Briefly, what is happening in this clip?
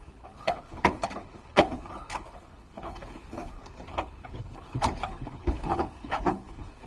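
Irregular clicks, knocks and clatter of hand tools and dash parts as mechanics work under a Ford F-150's dashboard, with a few louder knocks.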